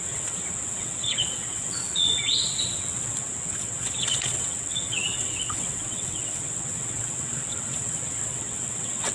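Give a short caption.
Swamp ambience: a steady high insect drone, with short bird chirps now and then.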